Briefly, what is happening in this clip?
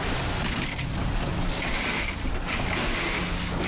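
Ice crunching and clattering as a wahoo is pushed down into a cooler packed with crushed ice. Underneath is a steady low rumble from the boat's engine, with wind on the microphone.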